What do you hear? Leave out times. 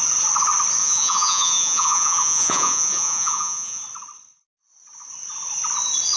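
Insect chorus: a steady high cricket trill over a rapidly pulsing lower chirping.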